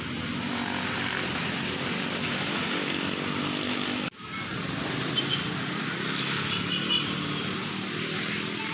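A motor running steadily with a low drone, briefly cut off about four seconds in.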